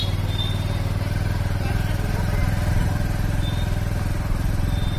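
Motorcycle engine running steadily while riding at low speed. A short horn beep right at the start.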